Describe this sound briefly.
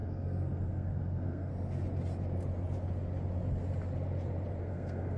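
Steady low hum of large exhaust fans (blowers) ventilating a closed-house chicken barn, with a few faint clicks.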